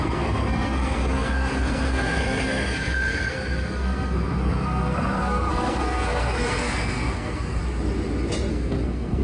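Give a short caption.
Class 158 diesel multiple unit passing over a level crossing close by.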